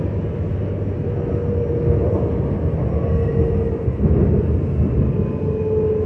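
Dutch Sprinter electric commuter train running at speed, heard from inside the carriage: a steady rumble of wheels on track with a faint whine over it.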